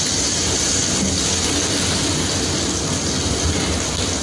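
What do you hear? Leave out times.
Butter melting and sizzling in a frying pan over a gas flame.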